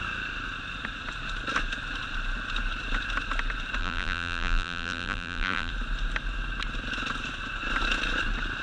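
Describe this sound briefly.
Enduro dirt bike engine running at a steady, even pitch while riding a rough dirt trail, with scattered sharp knocks and clatter from stones and bumps.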